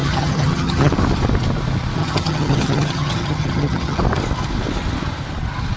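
Heavy wind buffeting on the microphone of a moving motorcycle, with the motorcycle engine running underneath.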